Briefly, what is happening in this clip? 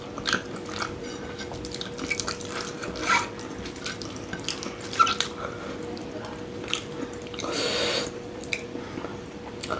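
Close-miked wet eating sounds: a bare hand squishing rice into chicken curry gravy on a plate.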